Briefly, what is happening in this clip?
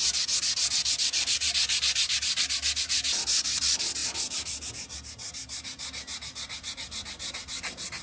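Hand sanding.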